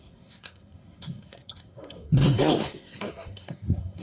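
Crumpled paper pattern sheets rustling and crinkling as they are handled, with small crackles throughout and one louder rustle a little past halfway.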